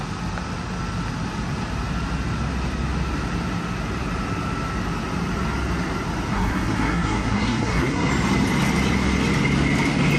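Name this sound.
truck engine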